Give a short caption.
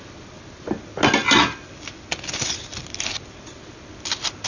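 Table-side food-prep handling sounds: scattered clicks and knocks of plastic containers and plates, and dry rice paper crackling as it is cut in half with scissors.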